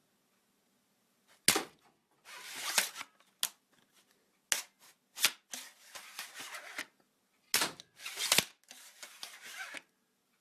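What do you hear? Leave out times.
A 3D-printed repeating bow powered by rubber bands, cocked and fired shot after shot: sharp snaps and clacks of the plastic mechanism and string, with arrows striking a polystyrene target and scraping noises as the string is drawn back between shots.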